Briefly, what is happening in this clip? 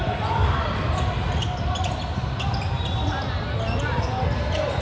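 A basketball bouncing on a hardwood court, with repeated short thuds, over a steady hubbub of spectators' voices and shouts, all echoing in a large hall.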